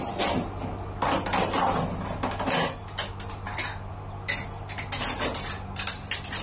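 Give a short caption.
Washed dishes and metal kitchen utensils clinking and clattering as they are put away, a run of quick, irregular knocks and clinks.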